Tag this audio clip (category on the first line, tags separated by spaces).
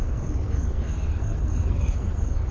Soundscapes > Urban
birds cemetery distant-traffic field-recording insects morning nature neighborhood summer wind